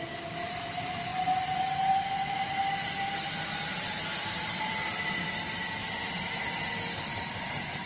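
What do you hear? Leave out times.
Southern Class 377 Electrostar electric train pulling away, the whine of its traction motors rising steadily in pitch as it accelerates, over a steady high electrical tone and the rumble of the wheels on the rails.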